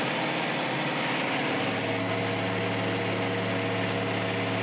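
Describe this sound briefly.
Tractor engine running steadily, heard from inside the cab while the grain cart's unloading auger transfers corn.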